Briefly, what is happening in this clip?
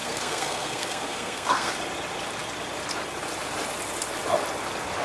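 A baitcasting reel being cranked fast to bring up the line after a bite.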